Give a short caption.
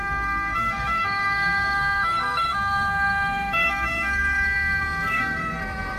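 Ambulance siren sounding continuously in a two-tone pattern, switching between steady pitches, over low city traffic rumble.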